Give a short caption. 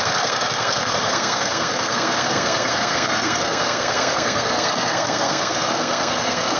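Two-wheel power tiller's diesel engine running steadily and loud under load as it tills soil.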